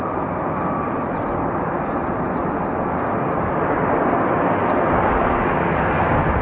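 B-52 bomber's eight jet engines at takeoff power: a steady rushing jet noise that grows gradually louder as the bomber comes down the runway.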